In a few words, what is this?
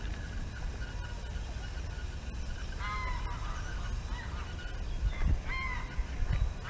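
goose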